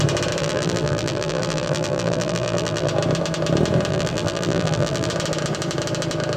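Several small motorcycle engines idling together on a dirt-track start line, running steadily while the riders wait for the flag.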